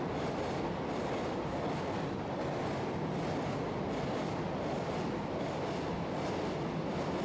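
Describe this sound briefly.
Long container freight train running past at speed: a steady loud rumble with the rhythmic clickety-clack of wagon wheels crossing rail joints.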